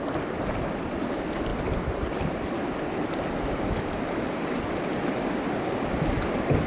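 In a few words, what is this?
river water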